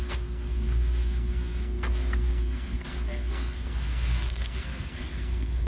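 Steady low rumble of a large store's background noise picked up by a handheld phone, with a faint steady hum over it for the first half. A few light clicks come from merchandise being handled.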